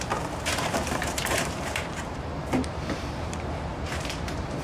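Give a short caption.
Plastic bags of frozen food crinkling and rustling as they are handled and shifted in a freezer, with sharp clicks and knocks of packages and shelving.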